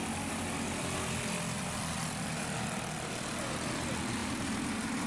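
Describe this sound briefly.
Racing go-kart engines running hard during a feature race, a steady drone whose pitch rises and falls a little as the karts work through the laps.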